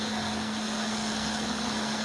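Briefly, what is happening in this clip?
Hot air rework station blowing on a circuit board to melt the solder of a MOSFET being fitted: a steady rushing hiss over a constant low hum.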